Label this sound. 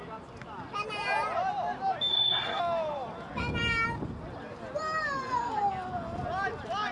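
shouting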